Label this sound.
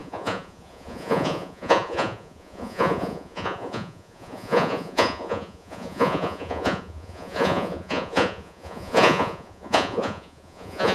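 hand crank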